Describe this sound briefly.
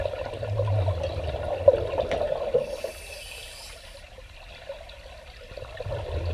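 Scuba breathing heard underwater.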